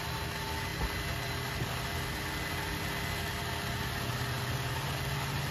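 Small electric pump motor running with a steady, even hum.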